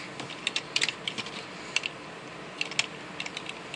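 Irregular small clicks and taps of hard plastic parts of a transforming action figure being folded, rotated and tabbed together by hand, some in quick little runs.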